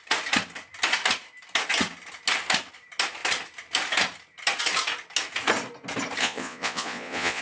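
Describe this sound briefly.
Clattering of a 3D-printed quadruped robot's legs, driven by brushless motors through back-driveable gearboxes, stepping rapidly and irregularly.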